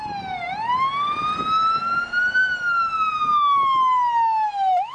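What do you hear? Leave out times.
Ambulance siren cycling through its tones.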